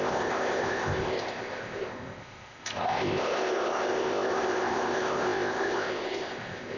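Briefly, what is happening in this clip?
Metal lathe cutting a screw thread in repeated short passes.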